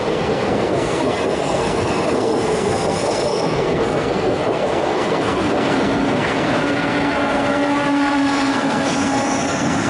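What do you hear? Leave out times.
Passenger coaches of an express train rolling past close by on a curve, a steady heavy rumble with wheel clatter over the rail joints.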